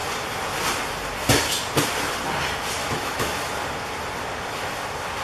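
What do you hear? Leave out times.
Close grappling on floor mats: gi fabric rustling and bodies shifting and scuffing against the mat, with a few sharp thumps.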